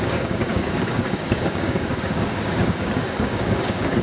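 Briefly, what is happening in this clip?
Honda Gold Wing GL1800 riding steadily at road speed: a constant rush of wind over the microphone with the hum of its flat-six engine underneath.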